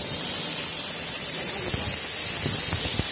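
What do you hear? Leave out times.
Manual metal arc (stick) welding from a DC inverter welding machine: the arc runs with a steady hissing crackle.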